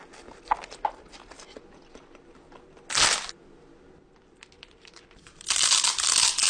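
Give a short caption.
Close-up eating noises.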